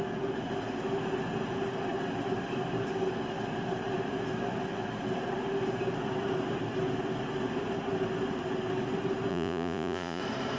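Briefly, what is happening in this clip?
A steady mechanical hum with a rushing noise and a few held tones underneath.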